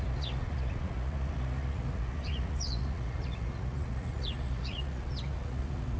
Soundscapes > Nature
A recording of a train and car passing by.